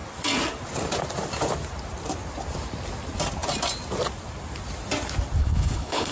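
Handling noise from a camp-stove chimney kit: scattered light knocks and clinks of metal stove-pipe sections and the crinkle of a plastic bag as they are packed into a carry bag.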